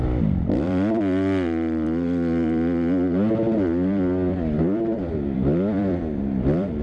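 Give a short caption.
Motocross dirt bike engine revving up and down over and over as the rider opens and closes the throttle and shifts through the gears, heard close from the bike itself.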